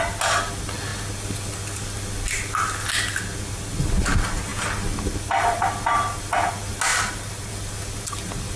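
Eggs being cracked into a glass measuring jug: a scatter of sharp taps of shell against the glass rim and cracks of shells being broken open, some taps with a short ring.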